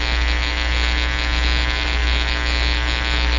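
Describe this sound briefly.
Steady electrical mains hum with a buzzing edge. It is even and unchanging, with no other sound over it.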